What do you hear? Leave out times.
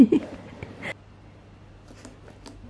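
A ragdoll kitten scrabbling and pawing at a cardboard box: irregular scratches, rustles and light taps of claws and paws on cardboard, coming in small clusters.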